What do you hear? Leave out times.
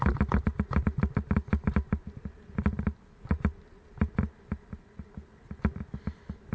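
Continuous loud rattling and jolting from a mountain bike and its bike-mounted camera being shaken over a rough path, a fast, irregular clatter with a few brief easier stretches.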